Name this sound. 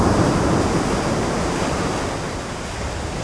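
rushing noise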